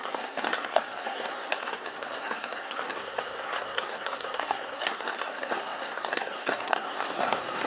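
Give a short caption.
Rain pattering on leaves and grass, with many small scattered drip ticks.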